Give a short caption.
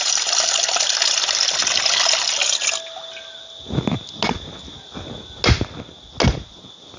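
Two sharp machete chops.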